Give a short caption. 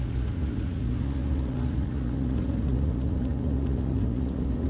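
Kawasaki Mule Pro FXT side-by-side's three-cylinder engine running steadily while driving, its pitch rising a little now and then.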